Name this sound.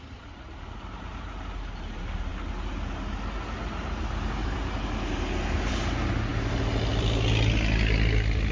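dump truck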